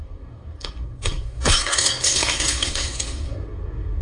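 Glass shattering, hit by a slingshot shot: a couple of faint clicks, then a sharp crash about one and a half seconds in, followed by shards tinkling and falling for nearly two seconds.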